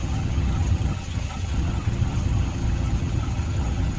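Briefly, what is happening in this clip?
Tractor engine running steadily under load, driving a belt-driven grain thresher whose drum and fans whir with it.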